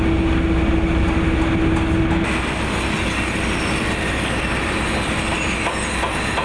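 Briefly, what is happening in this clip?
Diesel-engine-driven line shaft and belt pulleys running, a steady mechanical drone with a constant hum.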